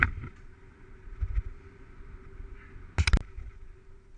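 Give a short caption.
Mountain bike rolling fast down a dirt trail: steady tyre and riding noise with sharp knocks and rattles as it hits bumps and roots.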